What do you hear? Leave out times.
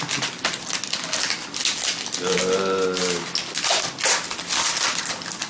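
A basketball trading-card pack's wrapper crinkling and tearing as it is opened by hand, with many sharp crackles throughout.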